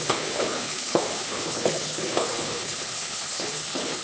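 Wooden spatula stirring diced potatoes and papaya in a nonstick pan, the pieces frying in oil with a soft, steady sizzle. Short scraping strokes of the spatula come about once a second.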